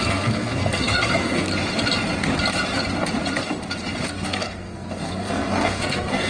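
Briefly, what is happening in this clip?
Caterpillar 550 harvester's engine and hydraulics running steadily as its Fabtek four-roller head feeds a 32-inch spruce stem through, with a continual crunching and cracking of limbs being stripped and broken off the trunk.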